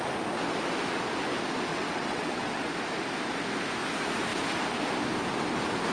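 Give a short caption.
Stormy sea surf.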